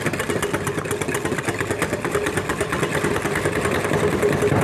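Eggs and stevia being beaten in a bowl, the whisk clicking rapidly and evenly against the bowl.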